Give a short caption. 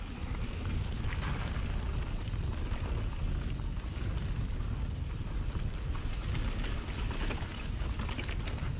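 Mountain bike riding fast down a trail heard from an action camera mounted on the rider or bike: wind buffeting the microphone under a constant clatter of tyres over gravel and the bike's frame and chain rattling.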